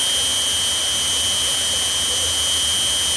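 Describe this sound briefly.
Jet turbine engine of a pulling tractor idling with a steady high whine over a low rumble.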